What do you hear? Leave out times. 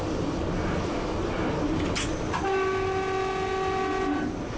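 Steady running rumble of an EP1 electric locomotive heard inside its cab while under way.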